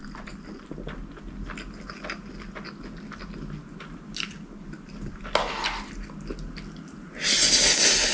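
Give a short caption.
A person eating instant spaghetti noodles close to the microphone: soft chewing and small mouth clicks.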